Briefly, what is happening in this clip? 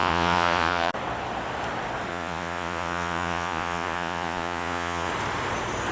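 Jet engines of an Airbus A321neo climbing out at takeoff power: a steady loud rush of jet noise with a thin whine that slowly falls in pitch as the airliner moves away.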